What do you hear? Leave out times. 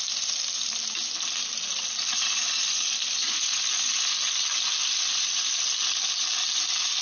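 Barracuda steaks deep-frying in hot oil in a steel pan.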